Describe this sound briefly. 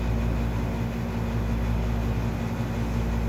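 Steady low machine hum with a slow, regular throb, and a few faint ticks.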